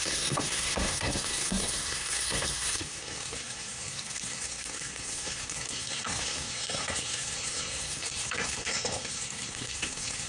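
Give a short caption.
Pea, corn and cheese fritters sizzling in oil on a nonstick griddle pan: a steady high hiss, with a spatula clicking and scraping against the pan as they are flipped and pressed.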